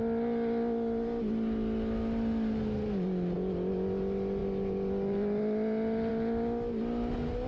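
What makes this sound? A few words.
motorcycle engine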